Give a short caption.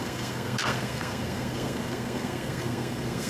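Hands laying a thin crêpe onto a wood-grain tray and smoothing it flat.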